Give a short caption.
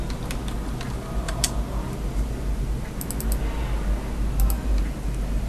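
Typing on a computer keyboard: scattered sharp key clicks.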